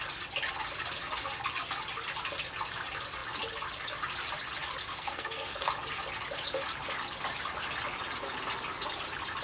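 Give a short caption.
Water running steadily, a constant splashing hiss.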